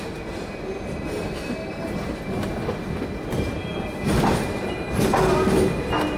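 Hong Kong double-decker electric tram running along its street track, heard from on board: a steady rumble and rattle of wheels on rail, with two louder clanks about four and a half and five and a half seconds in.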